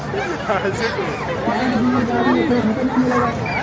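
Overlapping chatter of children's voices, with no clear words.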